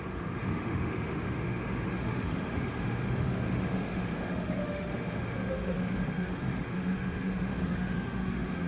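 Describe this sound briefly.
Seoul Subway Line 7 electric train arriving at an underground station platform behind screen doors: a continuous rumble of the train running on the rails with a steady electric hum.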